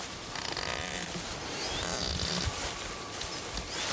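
Schmidt & Bender PM II riflescope elevation turret turned by hand, ratcheting through its 0.1 mil click detents in two quick runs of rapid clicks, the first about half a second in and the second about two seconds in.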